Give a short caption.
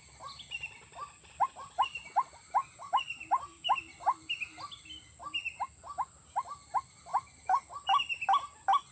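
Watercock calling.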